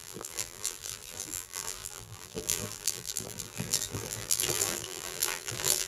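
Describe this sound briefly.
Caving suit and harness scraping and rustling against rock as a caver squeezes through a tight cave passage, with metal gear such as carabiners clinking now and then. The scrapes and clinks come irregularly throughout.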